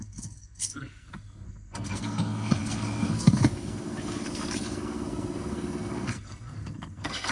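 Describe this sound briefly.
Water running from a camper van's sink tap with a small electric water pump humming, in two runs.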